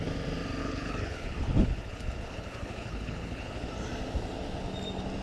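Honda CRF250 Rally's single-cylinder engine running at low road speed through a roundabout, with wind noise over the camera microphone. A brief loud rush of noise comes about two seconds in.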